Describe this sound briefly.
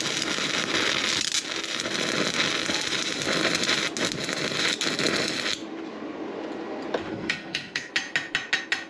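Stick (arc) welding on the Simder SD5010 Pro multi-process welder.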